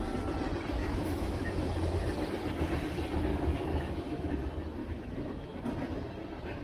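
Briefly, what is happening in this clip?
Freight train cars rolling past close by.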